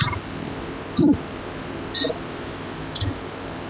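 A computer mouse clicking faintly, about five times, roughly once a second, against near silence.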